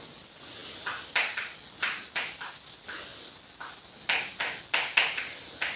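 Chalk writing on a chalkboard: a dozen or so short, faint scratching taps as words are written out.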